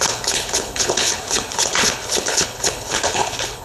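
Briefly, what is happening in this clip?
A deck of tarot cards being shuffled by hand.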